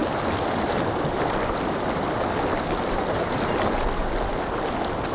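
Small, fast-flowing stream rushing through a narrow grassy channel: a steady rush of water.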